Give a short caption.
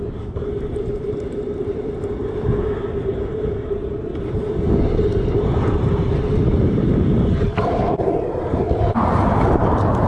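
Stunt scooter wheels rolling over pavement.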